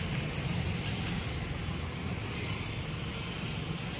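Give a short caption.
Steady vehicle and road-traffic noise: a continuous low rumble under an even hiss.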